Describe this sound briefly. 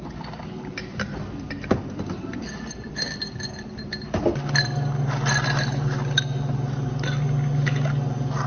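Glassware and ice clinking as café drinks are made.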